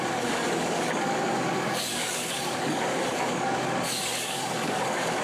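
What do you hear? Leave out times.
Forestry harvester running steadily while its head's spiked feed rollers drive a thin tree stem through the delimbing knives.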